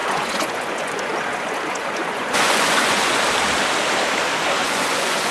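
Rocky mountain stream running over boulders in small cascades, a steady rush of water that becomes louder and brighter about two and a half seconds in.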